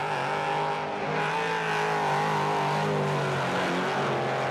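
Drift cars' engines revving hard through a tandem slide, the engine notes sagging and rising, over the hiss of tyre noise.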